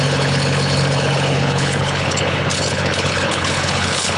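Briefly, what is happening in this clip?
Tractor engine running steadily.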